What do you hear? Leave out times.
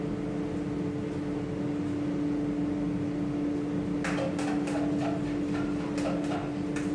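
Steady electric fan hum with a constant low drone.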